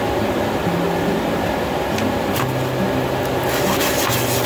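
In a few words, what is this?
sandpaper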